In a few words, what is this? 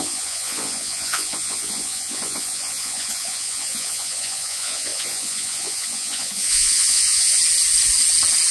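insects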